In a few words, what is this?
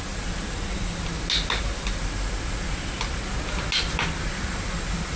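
push button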